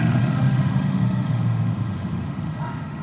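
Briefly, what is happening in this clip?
A motor vehicle passing on the road.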